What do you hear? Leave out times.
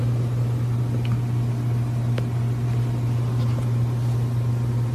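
A steady low hum that does not change, with a few faint ticks.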